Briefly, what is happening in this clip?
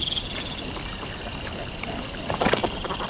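Night-time woodland ambience sped up fourfold: insects chirring in regular repeating pulses, with a few short, louder noises from wild boar and their piglets foraging close to the trail camera.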